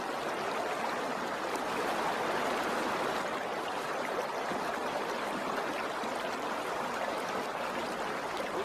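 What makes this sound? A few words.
river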